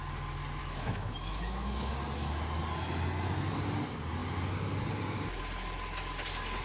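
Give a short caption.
Automated side-loader garbage truck's diesel engine running, revving up and back down several times as it drives the hydraulic lifting arm, with sharp knocks of bins being gripped, tipped and set down.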